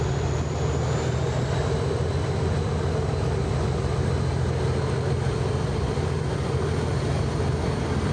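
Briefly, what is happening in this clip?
English Electric 12CSVT diesel engine of Class 37 locomotive 37263 running steadily and loudly.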